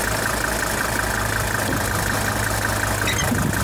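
1979 Mercedes-Benz 300SD's five-cylinder turbo diesel engine idling, with a steady, evenly beating diesel clatter over a low hum.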